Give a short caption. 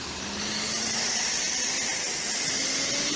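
City bus pulling away from the stop and driving past, its diesel engine rising in pitch as it gathers speed over steady road noise.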